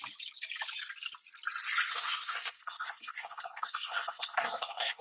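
Water running from a kitchen tap into the sink as sticky bread dough is rinsed off the hands under it, a steady splashing hiss.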